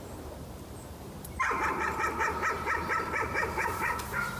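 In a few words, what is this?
dog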